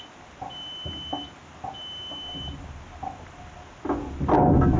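Fisher & Paykel dishwasher beeping three times, long even high tones with short gaps, the signal that the wash cycle has finished. About four seconds in comes a sudden loud clunk.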